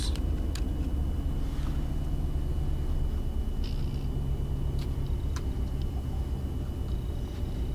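A 2009 Dodge Ram 1500's 5.7-liter Hemi V8 idling steadily, heard from inside the cab as a low rumble, with a couple of faint clicks.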